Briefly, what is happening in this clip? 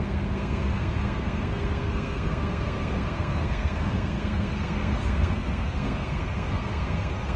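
Running noise of a 211 series electric train heard from inside the carriage: a steady rumble of wheels on the rails, with a low hum and a few faint tones that drift slightly in pitch.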